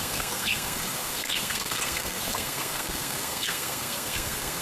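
Water trickling steadily from a village fountain into its concrete trough, with a few light splashes as hands dip into the water.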